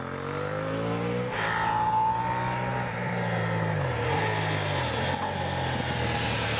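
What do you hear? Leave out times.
KTM 790 Adventure motorcycle's 799 cc parallel-twin engine running hard under way, over road and wind noise.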